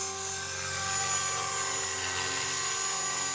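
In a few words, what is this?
RC helicopter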